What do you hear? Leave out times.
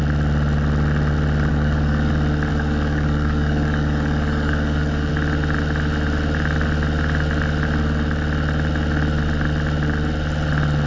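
Piper Colt's four-cylinder Lycoming O-235 engine and propeller droning steadily in flight, with a rush of airflow over an outside-mounted camera.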